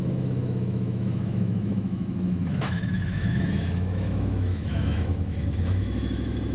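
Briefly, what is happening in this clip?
Dodge Power Wagon rock crawler's Magnum 360 V8 engine running under load while crawling up a rock ledge, its pitch shifting as the throttle changes.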